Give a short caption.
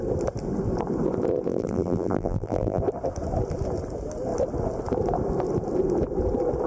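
Underwater ambience picked up by a submerged camera: a steady, muffled rumble of moving water, with faint clicks scattered through it.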